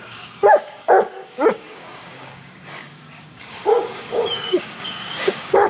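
A dog barking: three sharp barks about a second in, a few softer barks around four seconds, and another loud bark near the end.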